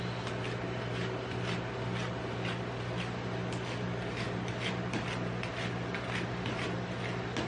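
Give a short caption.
Metal spatula scraping and tapping on a stainless-steel rolled-ice-cream cold plate, spreading frozen ice cream mixed with crushed Pringles into a thin sheet: many short, irregular scrapes and clicks. Under them runs a steady low hum.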